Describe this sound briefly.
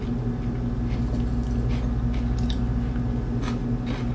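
Close-up chewing and crunching of crisp lettuce salad, with scattered short clicks of a metal fork against the plate, over a steady low hum.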